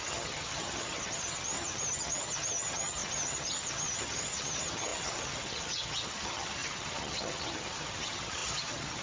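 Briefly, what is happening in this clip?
Steady hiss of gentle rain with birds chirping over it.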